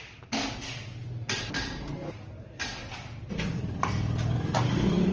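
A thin metal sheet handled on a floor, giving a handful of sharp clanks and rattles as it is moved and flexed. A low droning hum comes up in the background about two-thirds of the way in.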